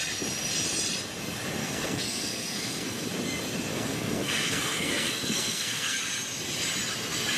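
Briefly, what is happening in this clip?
Double-stack container train's well cars rolling past, with a loud, steady rumble and clatter of steel wheels on rail.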